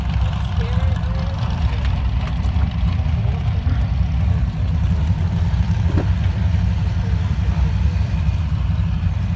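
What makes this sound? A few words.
car engine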